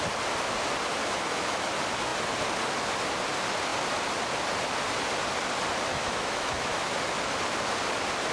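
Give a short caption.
Whitewater river rapids rushing over rocks below a waterfall: a loud, steady, unbroken rush of water.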